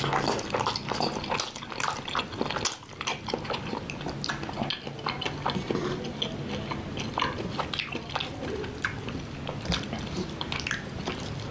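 Close-miked eating of saucy instant noodles: slurping and chewing, with many short wet smacks and clicks of the mouth.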